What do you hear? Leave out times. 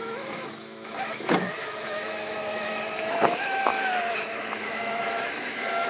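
Electric drive motor and geartrain of an Axial SCX6 1/6-scale RC crawler whining, the pitch shifting and gliding with throttle as it crawls.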